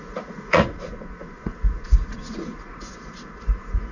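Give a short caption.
Small handling noises on a workbench as hookup wires and parts are picked up and moved.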